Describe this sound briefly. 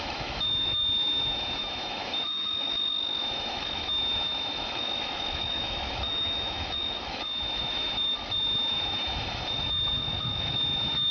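Stream water rushing steadily over a small stone weir, with a Japanese wind chime (fūrin) ringing at one high pitch almost throughout, broken by a few short gaps.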